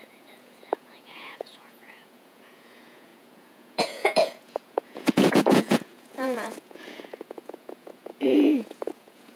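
A person coughing in a few short bursts a little past halfway, the loudest about five and a half seconds in, then a short voiced sound near the end. There are faint small clicks in between.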